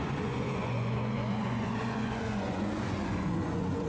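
Stock cars racing around a speedway oval: several engines running hard at once, their pitch mostly steady with a few short rising revs as cars accelerate.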